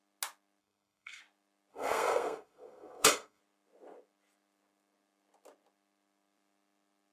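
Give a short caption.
Small magnetic balls clicking together as hands snap sheets and blocks of them onto a build. The clicks come in scattered bursts.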